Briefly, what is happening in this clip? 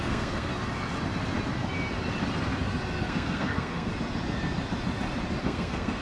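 Freight train passing.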